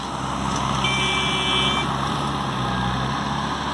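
A vehicle engine running steadily in the background, with a single high beep about a second in that lasts about a second.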